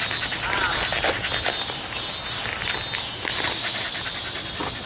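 Shiba Inu panting close up, set against a steady high insect drone and a short chirping call that repeats about every half second.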